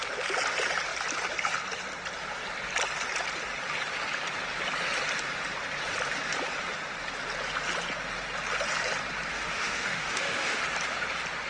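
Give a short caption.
Steady running-water sound, like a trickling stream, played through a tablet's speaker by a cat game app with a swimming fish, with a few faint ticks here and there.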